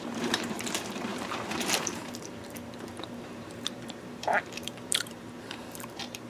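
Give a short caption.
A person chewing a mouthful of food close to the microphone, faint.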